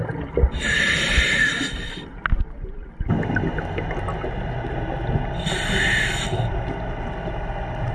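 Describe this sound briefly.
Scuba diver breathing through a regulator underwater.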